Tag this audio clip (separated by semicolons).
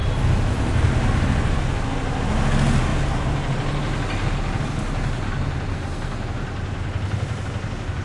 ambiance; ambience; constructing; field-recording; street